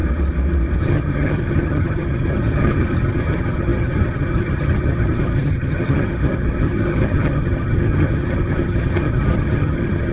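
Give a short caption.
Steady, heavy wind rumble on the microphone of a camera moving along a road, loud and deep throughout.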